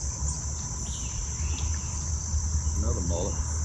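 A steady, high-pitched chorus of insects from the riverside woods, with a low rumble underneath.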